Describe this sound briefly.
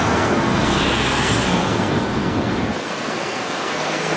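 Busy street traffic: a double-decker bus's engine running as it pulls past, over the steady noise of cars.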